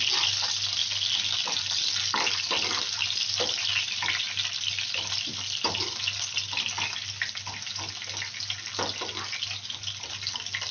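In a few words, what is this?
frying onions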